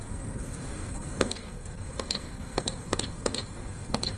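Computer mouse clicking, a series of short sharp clicks at an uneven pace, over a steady background hiss.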